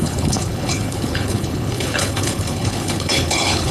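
Rava cheela batter frying in oil on a nonstick pan with a low steady sizzle, and a few light clicks of a metal utensil against the pan, the busiest cluster near the end.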